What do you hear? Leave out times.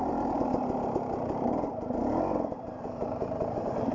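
KTM 300 XC-W two-stroke dirt bike engine revving up and down under load as it climbs a steep, rocky trail.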